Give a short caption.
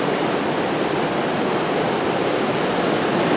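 Ocean surf washing in over rocks, a steady rushing hiss.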